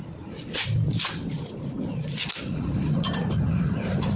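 Hand tools clinking on a car's front brake disc hub as a ring spanner and bolts are handled: a few sharp metallic clicks, the loudest about two and a half seconds in. A low, steady hum joins in the second half.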